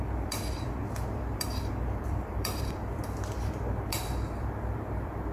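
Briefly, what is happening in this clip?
Steel palette knife scraping and tapping on a glazed tile as sulfur is worked into soft paraffin by levigation, with a handful of sharp clicks of the blade against the tile over a steady low hum.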